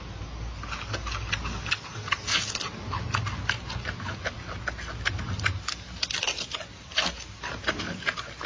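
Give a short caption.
Giant panda eating a bamboo shoot: a quick, irregular run of crisp cracks and crunches as it bites and chews the shoot.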